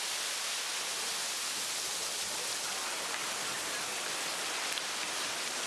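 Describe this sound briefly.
Breaking surf washing and foaming in the shallows around a boat's hull and wading people's legs: a steady rush of water with no letup.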